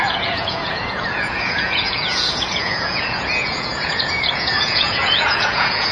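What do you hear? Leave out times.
Many birds chirping and calling throughout, their short notes coming thick and fast, over the steady rush of a waterfall.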